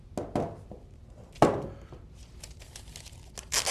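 Handling noises: two sharp knocks in the first two seconds, then, near the end, a quick rip as the paper printout strip is torn off a small portable printer.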